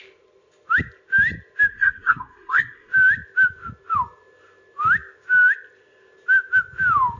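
A whistled tune of clear, pure notes, starting about half a second in: quick upward slides, short held notes and a few notes that glide down, grouped in three short phrases.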